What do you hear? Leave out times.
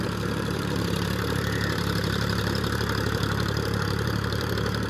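Powertrac Euro 50 tractor's three-cylinder diesel engine running steadily under load at about 1500 rpm in third gear low, driving a 6-foot rotavator churning through flooded, muddy ground.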